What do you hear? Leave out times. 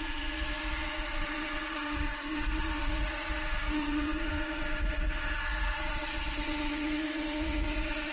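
Small electric random orbital sander running steadily against gelcoat, a high-pitched motor whine.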